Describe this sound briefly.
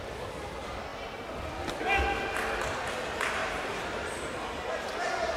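Echoing sports-hall din of indistinct voices and calls, with a few sudden thuds.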